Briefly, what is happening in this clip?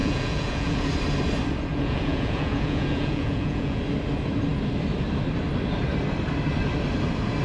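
Covered hopper cars of a grain freight train rolling past: a steady rumble of steel wheels on the rails.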